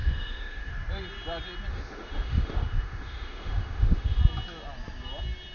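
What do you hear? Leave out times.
Low thumps and rumble from the camera being moved and set down, with faint distant voices and a steady high tone throughout.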